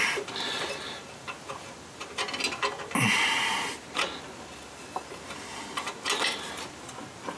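Small clicks and short scrapes as a steel brake line fitting is worked by hand into the rear wheel cylinder of a drum brake, trying to start the threads; a louder knock comes about three seconds in.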